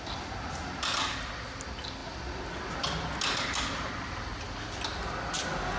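Still Wagner EGV 12 electric pallet stacker being operated at walking pace: a few sharp clicks and clunks, the loudest about half a second in, over a low hum, with a faint electric whine rising near the end as it moves off.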